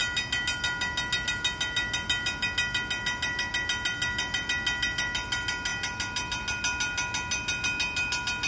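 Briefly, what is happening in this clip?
Vintage mechanical railroad crossing bell ringing fast and steadily, its strokes evenly spaced, over the low rumble of freight cars at the crossing.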